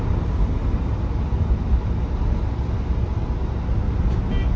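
Scania tipper truck's diesel engine running steadily, a low rumble heard from inside the cab. Two short high beeps sound near the end.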